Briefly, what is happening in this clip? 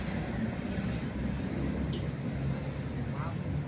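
Heavy diesel trucks and cars climbing slowly through a steep hairpin bend, a steady low engine drone with traffic noise.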